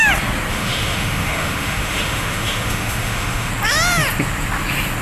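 Young house cat meowing twice: a loud short meow that rises and falls in pitch at the start, and a softer one about three and a half seconds in, with a few faint chirps between. A brief click near the end.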